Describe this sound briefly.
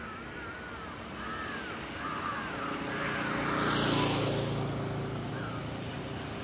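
Road traffic.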